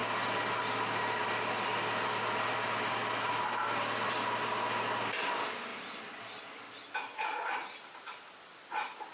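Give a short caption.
Yanmar YT333 tractor's diesel engine idling steadily.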